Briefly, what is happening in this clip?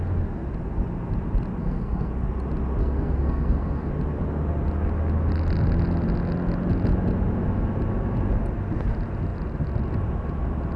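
Car driving, heard from inside the cabin: steady road and engine noise.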